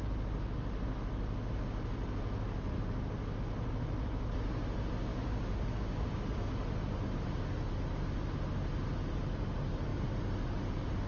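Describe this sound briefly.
Cabin sound of a Socata TB9 Tampico's four-cylinder Lycoming O-320 engine and propeller on approach: a loud, steady drone whose low hum shifts slightly in pitch a couple of times as power is adjusted.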